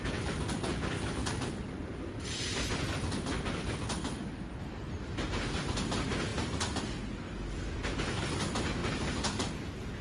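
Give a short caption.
Freight train of autorack cars rolling across a steel girder bridge.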